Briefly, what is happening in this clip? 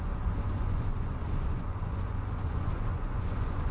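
Steady engine and road noise of a vehicle being driven, a low continuous rumble with an even engine hum.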